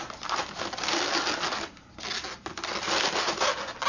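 Latex modelling balloons rubbing against each other and against hands as they are twisted and wrapped into place, a dense rustling with two short breaks around the middle.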